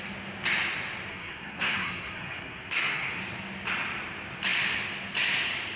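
Six sharp knocks, about one a second, each dying away over half a second.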